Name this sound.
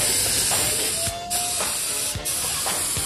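spray gun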